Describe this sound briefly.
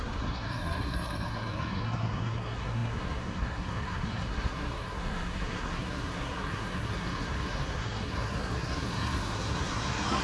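City street ambience: a steady traffic hum with a low rumble.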